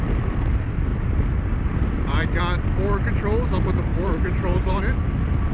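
Harley-Davidson Dyna Low Rider V-twin riding at highway speed: a steady, loud low rumble of engine, road and wind rush on the microphone, with a man's voice talking over it in the middle.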